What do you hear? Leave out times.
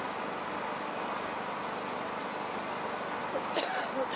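Steady murmur of indistinct crowd chatter.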